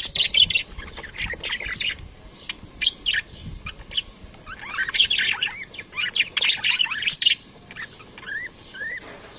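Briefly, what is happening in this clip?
Budgerigars chattering and warbling, a busy stream of short chirps and squawks.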